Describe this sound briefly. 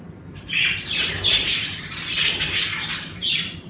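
A flock of budgerigars chattering.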